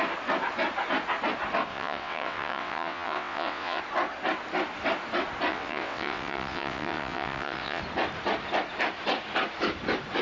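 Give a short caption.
GWR 'Hall' class 4-6-0 steam locomotive no. 4920 Dumbleton Hall hauling a train, its exhaust beating loudly and evenly.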